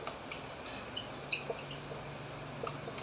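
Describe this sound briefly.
Marker pen writing on a whiteboard: short, irregular high squeaks and light ticks as the strokes are drawn.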